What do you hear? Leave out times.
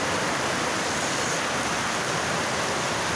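Paint spray gun, powered by a refrigerator compressor, hissing steadily as it sprays.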